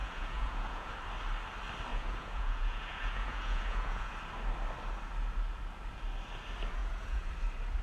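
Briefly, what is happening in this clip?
Wind buffeting the microphone of a moving rider, a pulsing low rumble, over a steady rush of road noise and passing cars that swells and fades.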